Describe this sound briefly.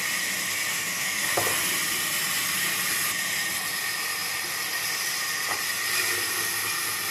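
Large electric vertical band saw (JAI J550E) running and cutting through log rounds.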